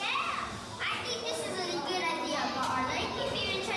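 A group of children's voices calling out and chattering at once, high-pitched and overlapping, with sharp rising shouts about a third of a second and a second in.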